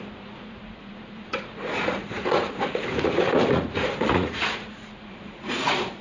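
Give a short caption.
Cardboard box and copper water bottle being handled and set down on a wooden table.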